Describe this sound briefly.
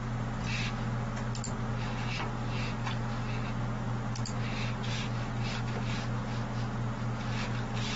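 A steady low electrical hum, with scattered faint clicks of a computer mouse and keyboard.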